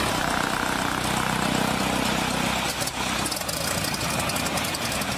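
Rutan Defiant's push-pull piston engines running at low power as it taxis, a steady propeller drone. A crackle comes in over it from about three seconds in.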